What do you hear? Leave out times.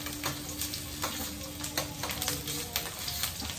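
Green chillies sizzling in hot mustard oil in a steel kadhai: a steady hiss broken by frequent irregular sharp pops and crackles.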